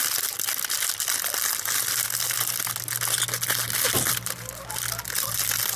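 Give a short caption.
Clear plastic bag around a plastic snack tray crinkling and crackling as it is pulled open by hand, with dense irregular crackles throughout.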